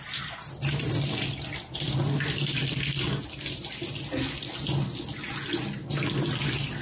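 Kitchen tap running into a metal sink while someone washes their hands and face under it, the water splashing unevenly.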